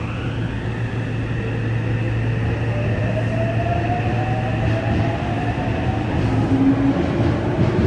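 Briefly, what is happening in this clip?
Yokohama Blue Line 3000R subway car.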